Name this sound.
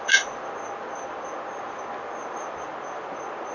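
insect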